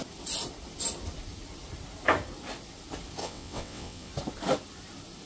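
Light, irregular clicks and taps from hand tools and bolts with spring washers being fitted by hand, about eight in all, the sharpest about two seconds in, with a couple of short rustles near the start.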